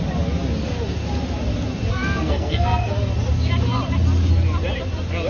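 Indistinct voices of people talking around the touch pool, over a steady low rumble.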